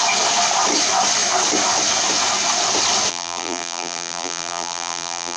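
Yogurt-and-spice masala sizzling in a wok with a steady hiss, while a spatula stirs and scrapes through it with small, irregular scrapes and taps. The yogurt is being fried into the masala and is stirred constantly so it does not curdle.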